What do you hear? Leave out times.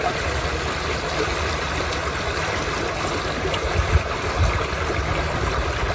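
Shallow stream running over rocks: a steady, even rush of water.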